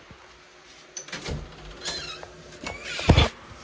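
Handling noise from a phone being carried, with a few short high squeaks in the middle and a loud thump about three seconds in, the loudest sound.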